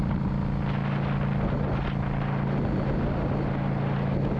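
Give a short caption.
A Yamaha V Star 650's air-cooled V-twin running steadily while riding.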